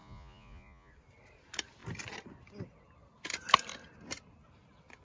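Handling noise from a car door speaker being fitted to the door's inner panel: a few short clicks and rattles of plastic and small metal parts, the loudest a sharp click about three and a half seconds in.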